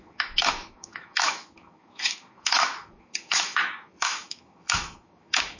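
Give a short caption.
Clicky slime made with castor oil, pressed and poked with fingers.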